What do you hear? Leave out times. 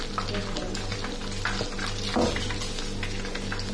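Metal kitchen tongs and a plate clinking as fried fish pieces are moved about.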